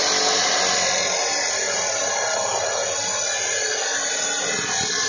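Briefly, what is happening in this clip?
Abrasive chop saw running under load, its cut-off disc grinding steadily through a metal rod with a loud, even, hissing grind.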